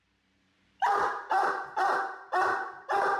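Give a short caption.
Great Dane puppy barking.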